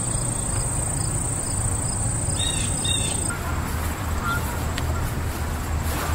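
Summer outdoor ambience of insects: a steady high-pitched insect drone with faint rapid chirps, over a low steady rumble of background noise. The insect drone drops away about three seconds in.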